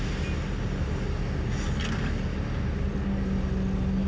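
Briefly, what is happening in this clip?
Heavy earthmoving machinery's diesel engine running steadily under load.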